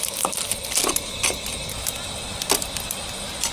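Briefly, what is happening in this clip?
A knife and a metal carving fork working on a wooden cutting board while grilled meat is sliced: scattered clicks, taps and short scrapes of steel against the board and the meat.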